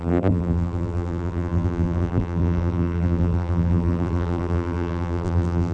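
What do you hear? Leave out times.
Diesel-electric road locomotives of an Indiana & Ohio Railway grain train running under power as they approach, a steady low engine rumble.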